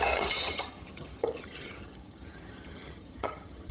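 A serving spoon scraping and clinking against a skillet as shrimp in cream sauce is scooped out. There is a flurry of clinks in the first second and a single tap about one and a half seconds in, then only faint room sound.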